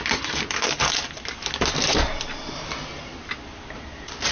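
Crinkling of a clear plastic packet as a clear-stamp set in its cellophane sleeve is handled and put aside: a run of short crackles over the first couple of seconds, with a light knock about two seconds in, then quieter.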